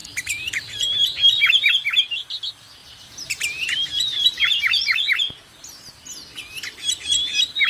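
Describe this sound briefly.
Sooty-headed bulbul singing: short phrases of quick, high whistled notes, repeated over and over with brief pauses between them.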